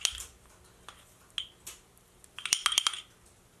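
Pastry brush dabbing oil around the inside of a ceramic mug, greasing it so the steamed cake will release: light scratchy taps and clinks against the ceramic, with a quick cluster of sharper clinks about three seconds in.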